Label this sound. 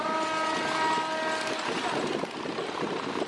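boat horn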